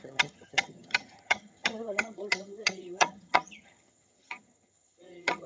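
A machete chopping into green bamboo poles: sharp knocks about three a second, stopping about three and a half seconds in.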